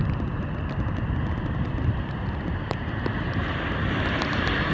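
Wind buffeting the microphone as an unsteady low rumble, with a hiss that swells steadily over the last two seconds and a single sharp click about three seconds in.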